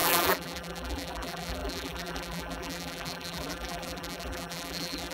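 Loud hissing noise that cuts off abruptly under half a second in, then faint outdoor background with three short, high, falling bird chirps about a second and a half apart.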